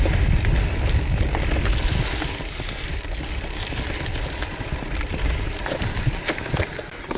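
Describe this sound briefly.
Mountain bike being ridden on a forest trail: wind rumbling on the bike-mounted microphone and tyres rolling over the ground, with scattered clicks and rattles from the bike.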